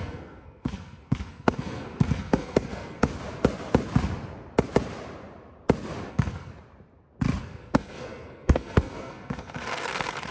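Consumer aerial fireworks bursting overhead in quick succession: a rapid string of sharp bangs, each trailing off in a fading echo. About nine and a half seconds in there is a louder stretch of hiss.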